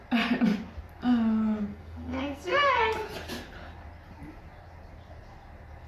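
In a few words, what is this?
child voice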